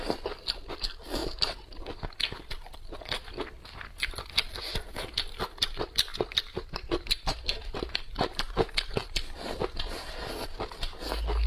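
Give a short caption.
Close-miked mouth sounds of a person eating a mouthful of rice and braised pork trotter: wet chewing and lip-smacking made of many quick, irregular clicks.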